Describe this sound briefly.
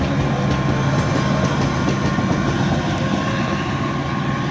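Metra MP36PH-3S diesel locomotive, with its 16-cylinder EMD 645 engine, pulling a bilevel commuter train out of the station. The engine runs steadily under load.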